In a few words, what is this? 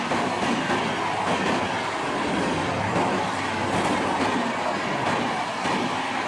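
passing train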